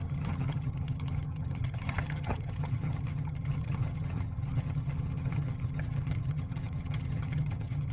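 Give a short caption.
Wind buffeting the microphone of a bike-mounted action camera at race speed, a loud, steady low rumble mixed with road-bike tyre and drivetrain noise.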